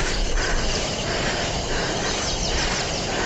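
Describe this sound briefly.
Countryside ambience: many short, high chirps repeating quickly and overlapping throughout.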